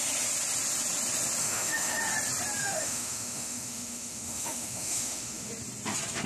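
Coca-Cola poured into a hot wok of shrimp, sizzling loudly as it hits the pan and steams, the sizzle slowly dying down. A rooster crows faintly in the background about two seconds in, and a couple of sharp knocks come near the end.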